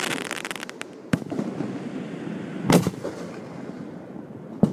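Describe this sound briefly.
Aerial fireworks shells going off at close range.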